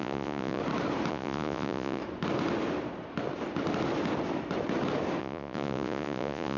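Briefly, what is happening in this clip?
A fireworks display: a dense, continuous barrage of shell bursts and crackling.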